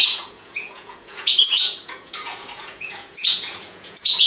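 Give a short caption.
European goldfinch singing: a string of short, rapid phrases with brief pauses between them.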